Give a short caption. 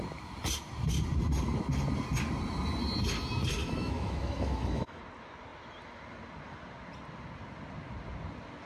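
Citadis X05 light rail tram running past, its wheels clacking over the track several times with a steady high squeal.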